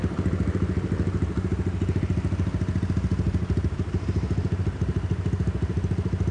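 Kawasaki KLX150 D-Tracker's single-cylinder four-stroke engine idling steadily, an even fast low putter.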